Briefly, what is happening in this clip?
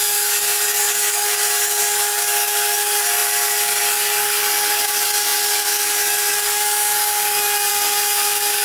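Mostly Printed CNC router milling aluminium plate with a single-flute carbide end mill: a steady high whine from the spindle turning near 25,000 RPM, over a constant hiss of the cut.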